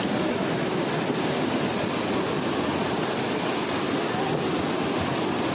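Waterfall's falling water, a loud, steady rush, with faint voices of people in the background.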